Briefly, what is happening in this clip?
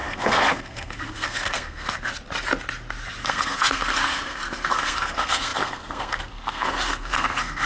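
Cardboard and plastic-film packaging rustling and scraping as items are lifted out of a box by hand, with many small clicks and taps.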